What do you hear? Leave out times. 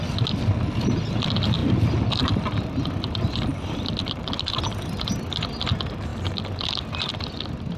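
Bicycle rattling as it rolls over a concrete and paver footpath: irregular clicks and ticks in quick, uneven clusters over a low tyre rumble.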